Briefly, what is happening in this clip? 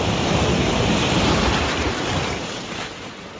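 Small sea waves washing in over a rocky shoreline.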